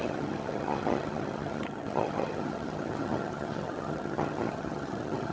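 Running noise inside a KiHa 110 series diesel railcar travelling at speed: a steady rumble of the engine and the wheels on the rails, with a few faint clicks of the wheels over rail joints.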